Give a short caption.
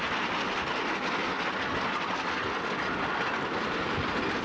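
A 10.25 in gauge miniature railway train running, heard from a passenger carriage: a steady rumble and clatter of wheels on the rails.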